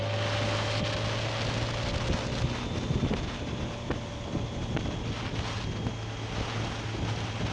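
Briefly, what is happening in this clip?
Motorcycle engine running steadily at cruising speed under wind rushing over the microphone.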